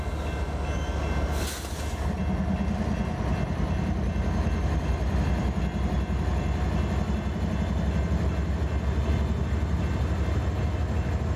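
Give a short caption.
BNSF diesel-electric freight locomotives passing slowly at close range, their engines running with a steady low rumble as they pull a train of coal hoppers.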